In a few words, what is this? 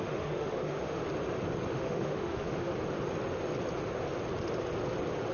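room noise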